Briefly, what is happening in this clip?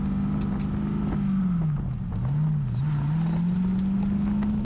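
Factory Five GTM's tyres squealing as the car spins out at high speed.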